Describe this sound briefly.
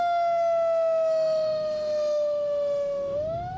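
Fire engine's siren: a long wail falling slowly in pitch.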